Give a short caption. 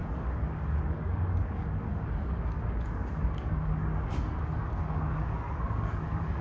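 Steady low rumble of outdoor traffic.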